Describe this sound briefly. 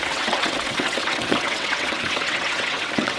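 Chicken wings deep-frying in hot oil in cast-iron Dutch ovens.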